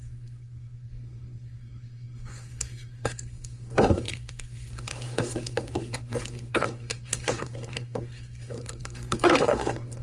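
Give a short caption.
Hands crushing and crumbling dried reformed chalk blocks, a run of crunches and crackles with a few loud sharp snaps as the blocks break. The blocks have dried out for two months, which makes them super crunchy. A steady low hum runs underneath.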